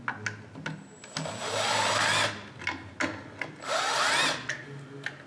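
A handheld power tool's motor whirring up in pitch in two short bursts, with clicks and knocks of metal engine parts being handled between them.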